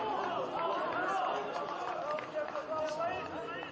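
Several men's voices shouting and calling out across the football pitch, overlapping one another, with a sharp knock about three seconds in.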